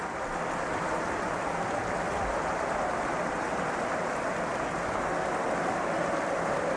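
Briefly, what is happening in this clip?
Large arena crowd cheering and shouting in one continuous wall of noise, with a few louder swells.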